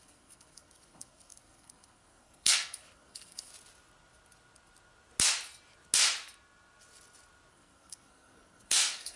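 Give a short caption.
Bang snaps (silver fulminate snap-pops) are thrown one at a time into a rusty metal pan and go off with six sharp cracks at uneven gaps.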